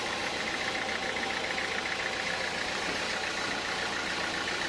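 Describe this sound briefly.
Band sawmill running steadily with no cut under way: a constant mechanical drone with a high, even whirr from the running saw.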